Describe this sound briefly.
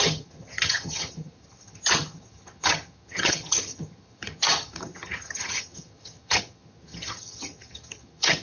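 Glossy slime being squeezed, stretched and folded by hand.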